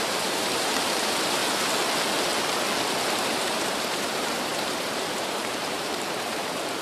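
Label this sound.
wind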